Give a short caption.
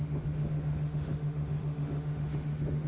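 Small fishing boat's engine running steadily under way, a constant low drone, with wind and rushing water noise.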